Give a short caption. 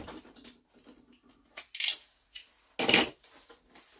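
A small cardboard product box being opened by hand: a cutter slitting its seal, with irregular taps, scrapes and short rustles of the packaging.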